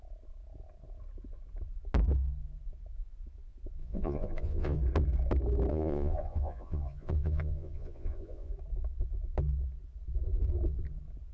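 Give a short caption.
Muffled underwater noise from a submerged camera: a steady low rumble.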